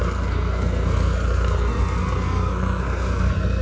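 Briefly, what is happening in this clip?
Farmtrac 60 Super Max tractor's diesel engine running steadily under load, pulling a laser land leveller with a full bucket of soil.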